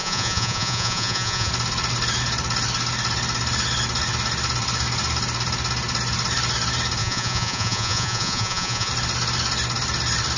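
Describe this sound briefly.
8mm film projector running: a steady motor hum with the fast, even mechanical clatter of the film-advance mechanism.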